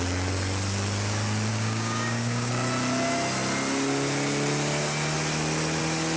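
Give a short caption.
Supercharged air-cooled VW 1600 flat-four running under load on a chassis dyno, its revs climbing in long sweeps.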